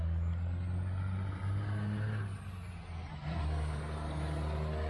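Semi truck's diesel engine running loudly with a steady low note that dips briefly twice, about one and a half and three and a half seconds in.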